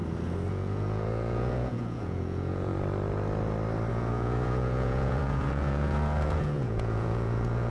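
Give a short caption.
Yamaha R15 V3's single-cylinder engine accelerating away from a near standstill.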